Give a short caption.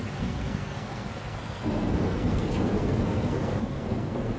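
Thunderstorm: a steady hiss of rain with several low, rolling rumbles of thunder.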